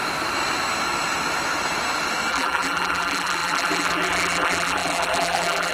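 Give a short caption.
Tineco Floor ONE S5 cordless wet-dry floor cleaner running steadily, a motor whine with the brush roller head going over a hard floor, taking up a wet spill and dry crumbs.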